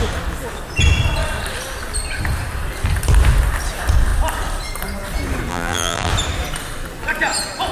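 A table tennis ball bouncing and tapping a few times at irregular intervals between points, not a rally. Short high squeaks come near the end, typical of rubber-soled shoes on a wooden gym floor, over a murmur of voices.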